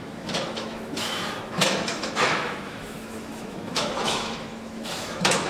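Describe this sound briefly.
Cable lat pulldown machine being worked through repetitions.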